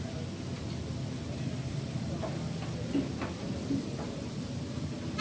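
Steady hiss of a smoking charcoal grill with food cooking on it, with a few light clicks and knocks.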